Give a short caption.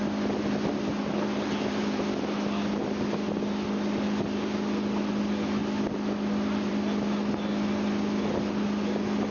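Tow boat's engine running steadily at towing speed, an unchanging low drone, with water rushing and wind buffeting the microphone.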